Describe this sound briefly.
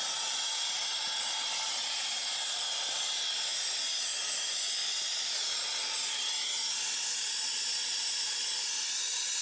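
Steady loud hiss of gas flowing.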